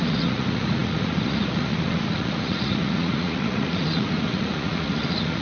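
Electricity generators running as backup power during a power cut, a steady low drone.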